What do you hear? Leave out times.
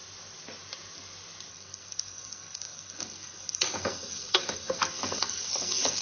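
Chopped onions sizzling in a little hot oil in a metal pot.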